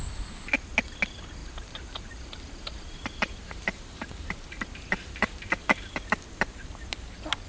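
Wood campfire crackling: irregular sharp snaps and pops, a few each second.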